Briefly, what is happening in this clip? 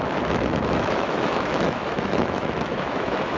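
Wind buffeting a phone's microphone held out of a moving car's open window, over tyre and road noise: a loud, steady rush.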